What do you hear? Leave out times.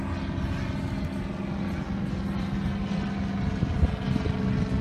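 Small single-engine propeller plane flying overhead, its engine giving a steady drone.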